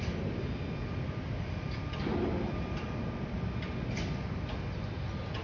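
Construction site ambience: a steady low rumble of machinery with scattered sharp clicks and knocks.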